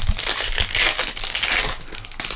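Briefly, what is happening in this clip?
Donruss Baseball 2021 hobby card pack wrapper being crinkled and torn open.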